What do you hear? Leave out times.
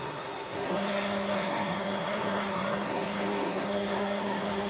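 CME BF04 milling machine face-milling a flat surface along its X axis: a steady hum of the spindle and cutter cutting metal.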